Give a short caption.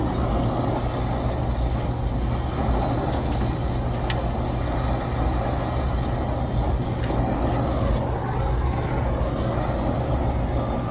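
Oxy-acetylene torch brazing a copper refrigeration line onto a stainless-steel TXV fitting, over a steady, loud low rumble of machinery.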